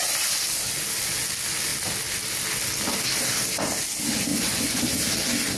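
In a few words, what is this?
wok stir-fry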